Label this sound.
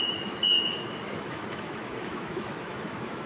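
whistle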